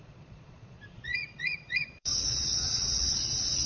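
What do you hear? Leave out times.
Birds calling, with several short runs of quick repeated chirps.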